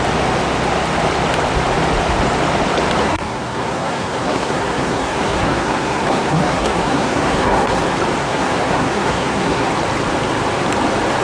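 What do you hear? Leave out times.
Shallow river water flowing and lapping steadily over pebbles and rocks.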